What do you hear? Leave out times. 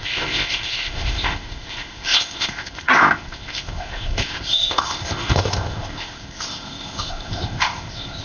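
Racing pigeons' wings flapping and clapping as the birds take off from the loft roof. Scattered wing strokes come earlier.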